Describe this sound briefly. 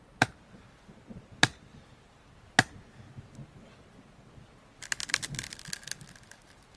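Hatchet chopping into the trunk of a dead standing pine.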